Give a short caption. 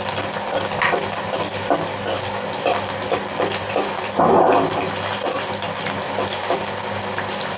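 Chopped onion sizzling in hot oil in a metal kadai, a steady frying hiss. The spatula knocks and scrapes against the pan as it is stirred.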